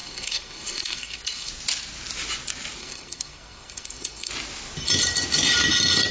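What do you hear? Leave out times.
Small metal clicks, clinks and scrapes as the oil control rings are worked off an engine piston by hand.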